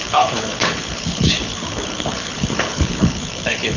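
A handful of soft, dull knocks and rustles from a handheld microphone being handled as it is passed into the audience, over a quiet room.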